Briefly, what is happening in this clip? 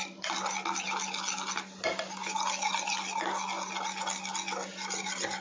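A metal spoon stirring and scraping in a ceramic bowl, clinking against its sides, as cockatoo-chick hand-feeding formula is mixed with warm water.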